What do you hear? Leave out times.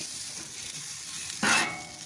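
Metal tongs clicking and knocking on a charcoal grill's grate.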